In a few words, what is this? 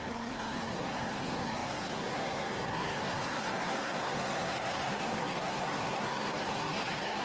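rain ambience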